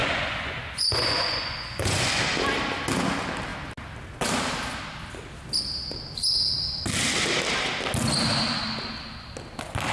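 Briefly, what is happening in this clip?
Volleyballs being hit and forearm-passed, with balls landing on the court.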